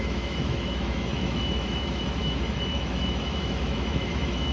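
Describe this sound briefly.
Steady, loud engine drone of a moving barge.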